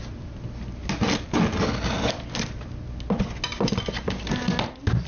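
Packing tape being picked at and peeled off a cardboard shipping box, with irregular rips, scratches and crackles starting about a second in. The cardboard flaps are handled and knocked, with a dull thump near the end.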